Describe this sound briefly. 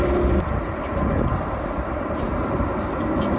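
Gloved hands working a plastic wiring connector and its clip on the O2 sensor harness: small rustles.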